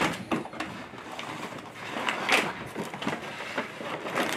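Cardboard box and packaging rustling and scraping as a boxed plastic dollhouse is slid out, with a few sharp knocks from the handling.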